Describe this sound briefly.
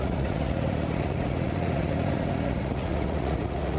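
Harley-Davidson Sportster's air-cooled V-twin engine running steadily under way, heard from on the bike, its pitch rising and falling gently with the throttle.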